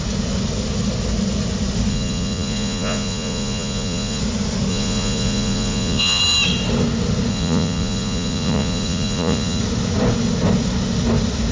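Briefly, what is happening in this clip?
Steam locomotive hissing steadily with escaping steam.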